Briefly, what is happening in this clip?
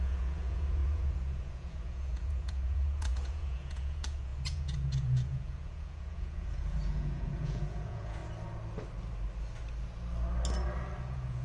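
Scattered sharp, small clicks of a precision screwdriver working the tiny screws and metal connector shield plates inside an opened iPhone 11 Pro, over a steady low background rumble.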